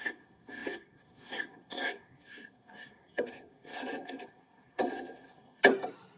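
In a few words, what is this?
spatula on pan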